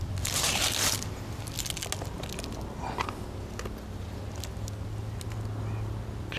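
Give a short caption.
Rustling and crinkling handling noises as a plastic tub is opened and its contents scooped, in a few short bursts.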